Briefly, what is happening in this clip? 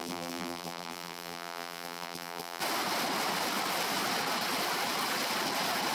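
Steady wind rushing over the microphone of a shoulder-mounted camera on a moving Honda PCX 125 scooter, with no clear engine note standing out.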